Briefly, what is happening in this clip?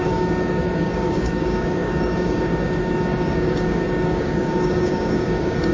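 Airliner cabin noise inside an Airbus A320neo taxiing: the steady rumble and hum of its Pratt & Whitney PW1100G geared turbofan engines at taxi power.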